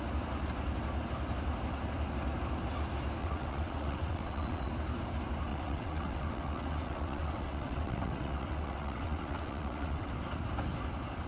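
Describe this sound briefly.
KiwiRail DX-class (GE U26C) diesel-electric locomotives running, a steady deep engine rumble as they move slowly through the yard, easing a little quieter as they draw away.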